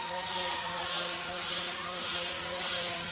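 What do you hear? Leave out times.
Motorcycle engine held at high revs during a smoky burnout.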